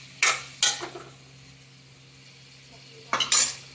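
Steel spoon scraping and clinking against a steel kadhai as diced raw papaya is stirred: two sharp strikes in the first second, then a brief clatter near the end.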